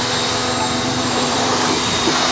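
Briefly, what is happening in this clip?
Hyundai 1400-watt electric pressure washer running under load, its carbon-brush motor and pump giving a steady hum over the hiss of the high-pressure spray hitting a car's bodywork.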